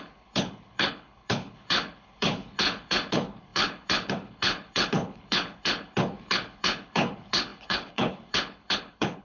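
Hammer blows on a glowing steel billet on an anvil during the forging of a Japanese sword, with the billet folded over for forge-welding. The strikes come in a steady, rapid train of about three a second, each with a short ring. They stop just before the end.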